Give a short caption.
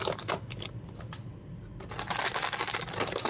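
Plastic Cadbury Gems candy packets crinkling and rustling in the hands.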